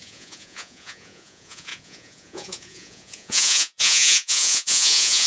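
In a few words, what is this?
workshop tool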